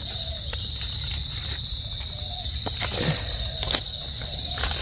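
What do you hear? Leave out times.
Steady high-pitched trilling of insects, with scattered crackles of dry leaf litter as a gloved hand digs through it.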